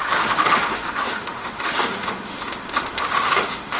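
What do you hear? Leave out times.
Metal tongs raking and spreading lit charcoal across a barbecue grill's firebox: irregular scrapes and clinks of charcoal lumps knocking together and against the metal.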